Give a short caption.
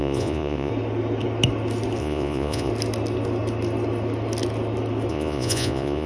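A steady low hum under a few faint, small clicks of watchmaker's tools on the parts of an Eterna calibre 1117U movement.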